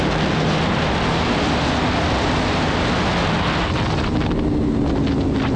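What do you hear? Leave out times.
Heavy wind noise on the microphone from a motorcycle riding at speed, with the bike's engine running steadily underneath.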